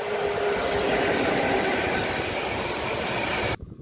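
PKP Cargo ET22 electric locomotive hauling a container train, running past close by with a loud, steady rush of wheel and rail noise and a steady hum in the first second or so. The sound cuts off suddenly near the end, leaving only faint noise.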